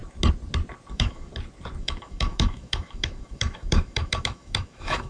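Stylus clicking and tapping on a pen tablet during handwriting: a rapid, irregular run of small sharp clicks, several a second.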